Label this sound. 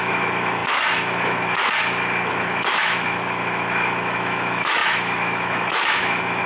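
nail gun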